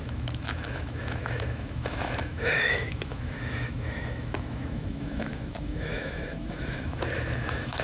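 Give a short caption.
Plastic shrink-wrap being torn and crinkled off a Blu-ray case: a run of faint, scattered crackles and clicks.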